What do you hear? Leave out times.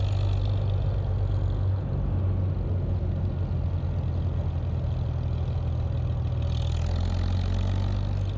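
Antique tractor engine running steadily while driving down the road, heard close up from the driver's seat, its speed shifting slightly a few times.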